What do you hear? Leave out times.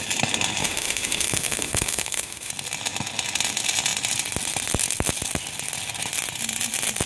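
Stick-welding arc from an inverter welding machine, its electrode burning through steel rebar.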